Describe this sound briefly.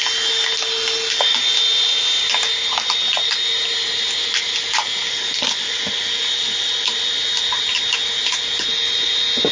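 Electric heat gun running with a steady whine and fan hiss, blowing hot air to shrink a plastic bottle onto a spring, with scattered sharp ticks throughout.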